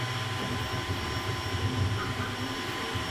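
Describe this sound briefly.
Creality K1 Max 3D printer running a print: a steady whirring of its fans, with a low hum that swells and fades in short stretches as the motors drive the print head.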